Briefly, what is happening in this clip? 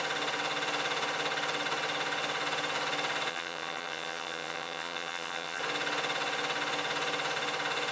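8mm film projector running: a steady motor hum with the even whirr of the film transport, unchanging in pitch and level.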